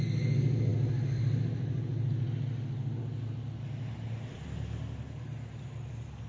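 A motor engine running with a steady low drone, loudest in the first second or two and slowly fading.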